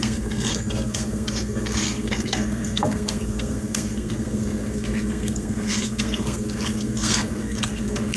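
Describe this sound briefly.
Silicone spatula stirring and scraping soaked glutinous rice in its pandan and coconut-milk liquid in a glass baking dish: soft, scattered wet squishes and small clicks.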